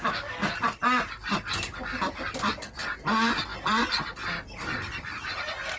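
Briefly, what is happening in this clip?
Domestic hens clucking now and then and pecking at a watermelon, with short sharp taps.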